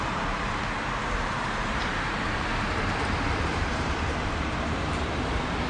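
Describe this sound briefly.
Outdoor road traffic.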